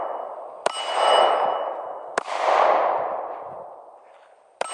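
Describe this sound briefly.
A semi-automatic pistol gives a few sharp clicks as a magazine is seated.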